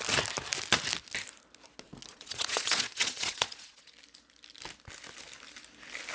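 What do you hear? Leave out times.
Plastic mailer bag crinkling and rustling in bursts as it is cut open with scissors and handled.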